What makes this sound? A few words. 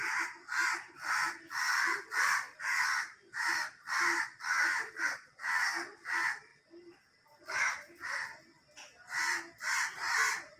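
crow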